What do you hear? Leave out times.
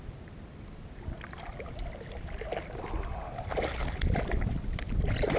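Water splashing and sloshing as a hooked largemouth bass thrashes at the surface beside a kayak while being reeled in.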